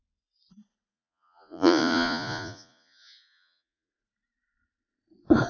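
A man's wordless, voiced sigh about one and a half seconds in, then a short breath near the end, with dead silence around them.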